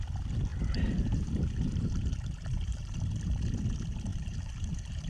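A person drinking straight from a small trickling mountain spring, mouth to the water among the rocks, with a heavy low rumbling noise under the water sounds.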